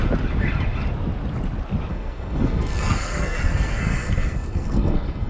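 Strong wind buffeting the microphone over choppy sea water, a heavy low rumble. About two and a half seconds in, a higher whirring hiss rises over it for about two seconds.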